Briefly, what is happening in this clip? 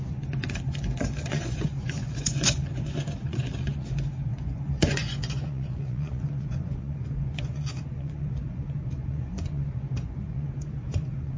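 Small handling noises.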